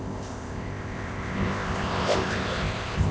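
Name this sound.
road traffic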